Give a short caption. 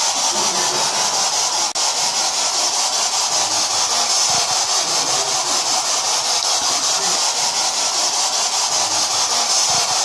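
A steady high hiss.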